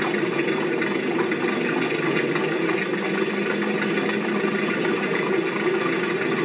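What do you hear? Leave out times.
An engine running steadily with a rattle.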